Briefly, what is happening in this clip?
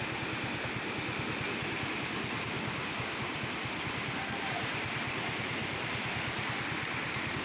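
Motorcycle engine running at low speed.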